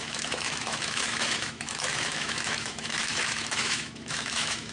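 Plastic bags of diamond-painting drills crinkling as a wrapped bundle of them is opened and the strips of bags are spread out by hand, in irregular rustling spurts with a couple of brief pauses.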